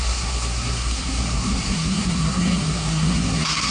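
Low, steady room hum with a faint drone joining in about a second in, and a short rattle or rustle near the end.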